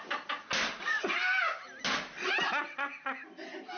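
Two sharp smacks, about a second apart, amid excited men's shouting and laughter.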